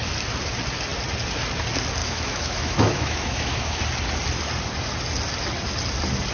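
Steady sizzling on a hot flat-top griddle, with meat, onions and cheese cooking and oil being squeezed onto the bare plate. One short knock comes about two and a half seconds in.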